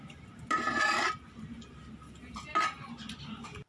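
A metal spoon scraping and knocking against the inside of a metal pot while crushing boiled potato chunks: a longer clattering scrape with a ringing tone about a second in, then a sharp clink near three seconds and a few lighter taps.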